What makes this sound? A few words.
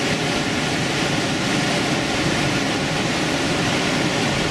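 rushing noise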